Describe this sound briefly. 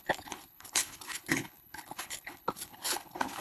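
Hands handling wireless earphone packaging: irregular clicks, scrapes and rustles as the earbuds and cable are pulled out of the cardboard tray, with a few sharper knocks.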